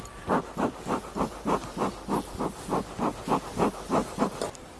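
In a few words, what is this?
bee smoker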